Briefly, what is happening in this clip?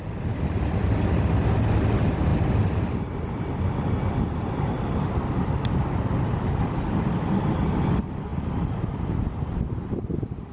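Low rumble of vehicles on the street, with wind buffeting the microphone, as a police SUV and a Kinki Sharyo light rail vehicle approach.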